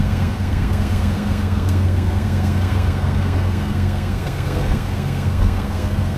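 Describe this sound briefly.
Steady low hum of a sailing yacht's engine as the boat is under way, with wind and water noise over it.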